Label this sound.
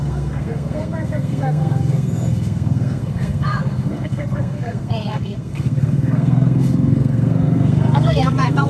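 speech and engine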